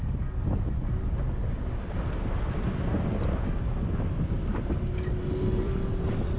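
Wind buffeting the microphone of a camera mounted outside a Nissan Patrol GR Y60, mixed with the 4x4 running along a dirt track. The noise is steady, heavy and low, with a few faint clicks.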